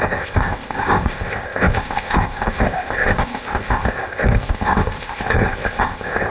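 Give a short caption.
GoPro Hero 2 camera rocking on a loose strap mount at a sit-on-top kayak's bow, knocking quickly and irregularly so that it sounds like a small table-tennis game, as the kayak is paddled through surf. Underneath, water splashes around the hull and wind rushes on the microphone.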